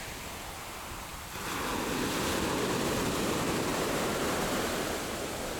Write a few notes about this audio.
Sound of the waves, The weather is very hot, Zoom H6 MS+Rode NT4